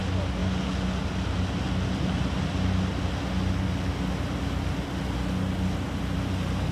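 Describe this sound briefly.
Tohatsu 30 outboard motor driving an inflatable rescue boat under way: a steady engine drone whose pitch shifts a few times, over the rush of water and wind.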